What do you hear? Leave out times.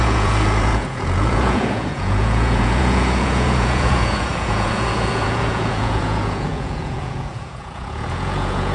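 JCB backhoe loader's diesel engine working hard as the front loader bucket pushes soil. The revs drop and climb again several times.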